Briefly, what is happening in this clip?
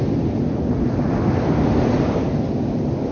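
Small surf breaking and washing up a sandy beach.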